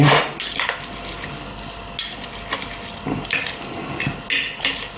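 Metal fork and spoon tapping and scraping on a plate while breaking up fried eggs over chips: irregular sharp clinks about once a second, with soft squelching between them.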